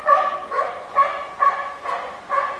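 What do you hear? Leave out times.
An animal calling over and over: two calls.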